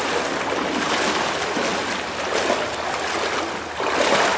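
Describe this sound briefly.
Water splashing and sloshing, swelling and easing in several surges.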